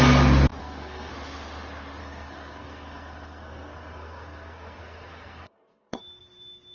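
A three-wheeled motorcycle truck drives past close by, loud for under a second before it cuts off abruptly. A quieter steady noise follows. Near the end a bright ding chime rings and fades.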